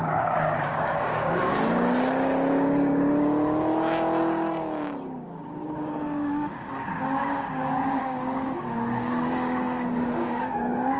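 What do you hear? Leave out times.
Drift cars sliding on track: engines revving, with the pitch rising and falling again and again, over continuous tyre squeal.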